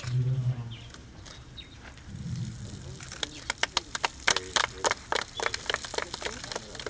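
Scattered hand claps from a small group, starting about halfway through and going on irregularly for several seconds. Murmured voices come before them.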